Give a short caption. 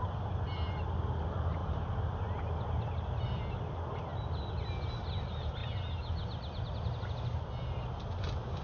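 Wild birds calling in the open.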